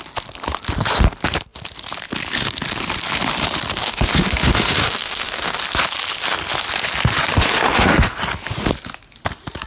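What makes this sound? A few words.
plastic wrap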